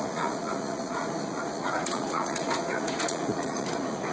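Basset hound begging for food with a few short, soft whines, then its claws clicking and scratching on a hardwood floor several times about two to four seconds in.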